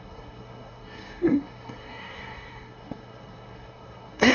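A woman's brief hum about one and a half seconds in, a soft breath through the nose, then a sudden burst of breathy laughter starting near the end.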